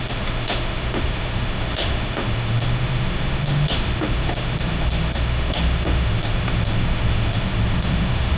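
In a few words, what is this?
computer mouse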